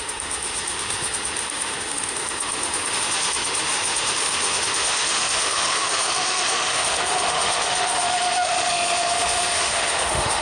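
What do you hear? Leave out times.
Two coupled SNCF Z2 electric multiple units passing on the line.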